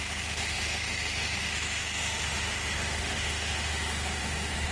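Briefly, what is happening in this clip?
A vehicle engine idling steadily at the roadside.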